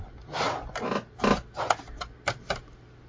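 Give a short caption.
MSI DP10 Pro mini PC case panels being slid and handled: scraping and rubbing with scattered sharp clicks as the back panel is worked off.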